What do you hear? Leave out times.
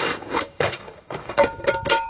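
Cooking gear and ingredients being handled and set out: rustling and small knocks.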